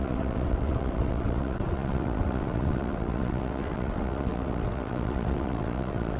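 Car ferry Toba-Maru under way: a steady low rumble of the ship's engines with water rushing along the hull, and a faint steady machinery hum.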